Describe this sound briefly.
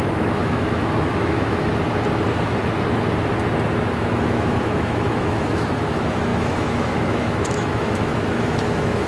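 Steady low drone of a large container ship's engines as it passes, with a few steady humming tones over a rumbling background.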